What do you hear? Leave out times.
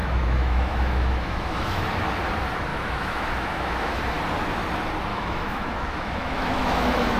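Volvo FH 460 truck's 13-litre six-cylinder diesel running with steady road and tyre noise as the truck gathers speed slowly in motorway traffic, a deep, even rumble throughout.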